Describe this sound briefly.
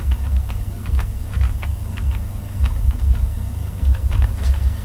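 Irregular clicking of computer keyboard keys and mouse buttons during desk work at a computer, over a low hum.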